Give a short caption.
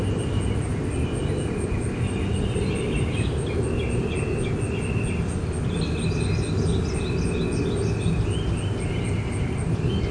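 Backyard ambience.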